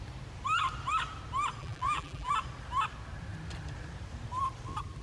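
An animal calling: a run of about seven short, rising-and-falling notes, about two a second, then two fainter notes near the end.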